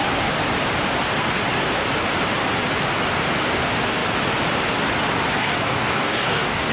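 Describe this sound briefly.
Super heavy rain pouring down steadily, splashing on wet pavement and the market roofing.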